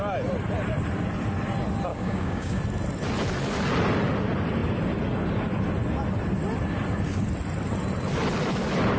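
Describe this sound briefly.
Naval gunfire.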